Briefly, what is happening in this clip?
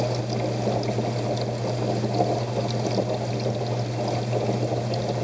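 Steady pouring and splashing of circulating water over a steady low hum.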